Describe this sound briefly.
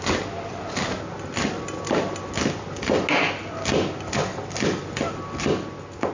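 Kitchen knife chopping red chili peppers on a cutting board.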